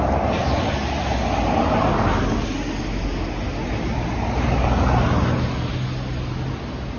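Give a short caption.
Two cars passing close by on a wet road, one after the other, their tyres hissing on the wet surface as each goes by, over a steady low rumble of city traffic.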